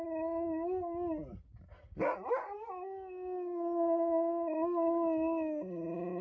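Alaskan malamute howling in two long, drawn-out howls: the first fades out about one and a half seconds in, the second starts with a quick rising yelp, holds steady, drops to a lower note near the end and cuts off suddenly.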